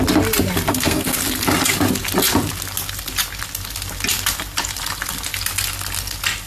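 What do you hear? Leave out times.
Eggs frying in oil in a nonstick pan, a steady sizzle full of small crackling pops.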